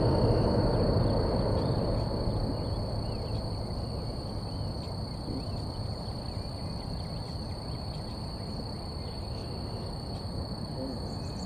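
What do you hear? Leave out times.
Distant jet airliner noise from a Boeing 737 landing and rolling out on the runway: a hissing rumble that dies down.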